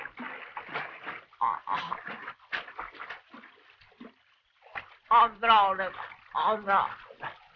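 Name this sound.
water splash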